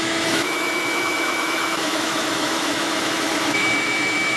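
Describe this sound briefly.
Drill press running a large hole saw through a pine block, with a shop vacuum on the dust hose running alongside.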